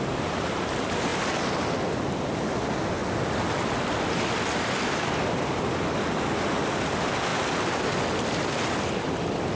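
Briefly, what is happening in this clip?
Small waves washing onto a sandy shore.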